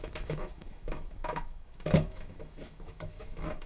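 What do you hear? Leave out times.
Clear plastic suction-cup sink caddy being handled and pressed onto the wall of a stainless steel sink, giving a scatter of irregular light knocks and taps.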